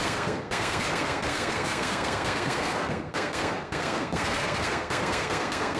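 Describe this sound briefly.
A 5000-wala string of firecrackers (Gnanavel Fireworks blue tube) bursting in a rapid, continuous chain of bangs, like machine-gun fire. It breaks off in a few short lulls.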